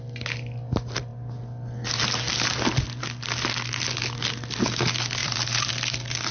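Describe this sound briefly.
Plastic mailer and bubble wrap being torn open and handled, crinkling and rustling.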